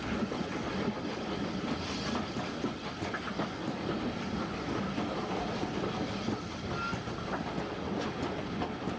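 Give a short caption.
Passenger coach running along the line, wheels clattering over the rail joints, heard from an open carriage window.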